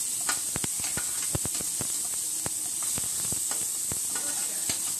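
Sliced onions and curry leaves sizzling in hot oil in a stainless steel pan, with a spoon clicking and scraping against the pan as they are stirred.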